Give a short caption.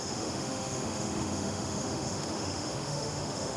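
A chorus of insects, crickets among them, trilling steadily, with a faster, very high pulsing chirp that comes in and drops out a few times.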